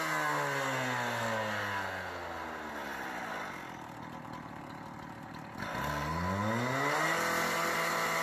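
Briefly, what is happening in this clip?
Two-stroke handheld gas cut-off saw cutting galvanized steel pipe: the engine revs high and its pitch sags again and again as the blade bites into the pipe.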